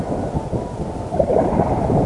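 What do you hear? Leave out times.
Wind buffeting the camera microphone, a steady low rumble, over the wash of the open sea.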